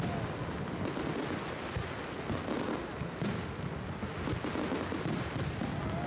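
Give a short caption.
Fireworks display: aerial shells bursting one after another, a dense run of bangs and crackling with no break.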